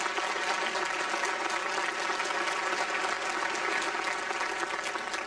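Large audience applauding steadily in an arena, dying down near the end.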